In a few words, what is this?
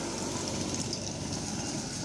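golf cart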